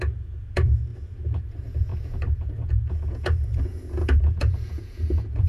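Scattered clicks and taps of a small screwdriver and wire ends being worked at the plastic terminal block of a System Sensor duct smoke detector, the sharpest click about half a second in, over a low uneven handling rumble.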